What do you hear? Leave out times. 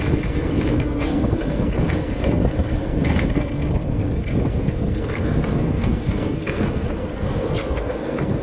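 Mountain bike ridden over a dirt forest trail: a steady rumble of tyres on the ground and wind buffeting the microphone, with scattered small clicks and knocks from bumps.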